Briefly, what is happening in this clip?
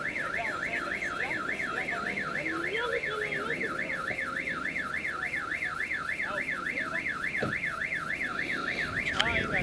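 Car alarm siren sounding a rapid, even up-and-down warble that repeats without a break.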